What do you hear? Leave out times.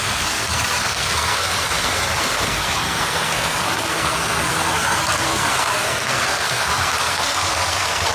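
Hornby OO-gauge class 47 model locomotive and coaches running around a model railway layout: the steady whirr and rattle of the small motor and wheels on the track.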